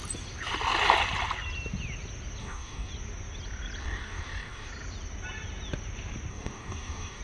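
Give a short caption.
Rural pond ambience.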